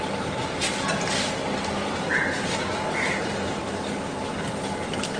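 Raw potato slices being handled and laid into a glass baking dish, with a few soft taps against the glass over a steady background hum. Two short bird-like calls sound about two and a half and three seconds in.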